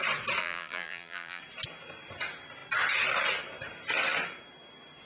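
Ball rattling and rolling inside a circular plastic track cat toy as cats bat at it, in a series of short bursts with a sharp click midway. The last and loudest bursts come about three to four and a half seconds in, then the rattling stops.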